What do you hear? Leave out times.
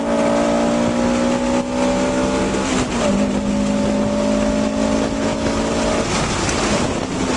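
A Honda Civic Si FA5 sedan's 2.0-litre four-cylinder engine heard from inside the cabin at track pace, its pitch climbing steadily under throttle and dropping with each gear change, several times over.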